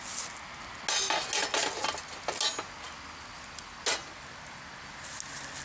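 Hard objects clinking and knocking together: a quick cluster of sharp clinks between a half and two and a half seconds in, then a single knock about three and a half seconds in and a faint tick near the end.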